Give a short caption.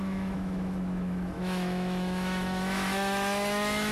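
2013 Subaru BRZ's 2.0-litre flat-four engine heard from inside the cabin while driven hard on track, its pitch climbing and falling with the corners.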